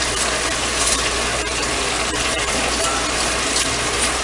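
Onion and bell pepper frying in a pan on the stove, a steady sizzle.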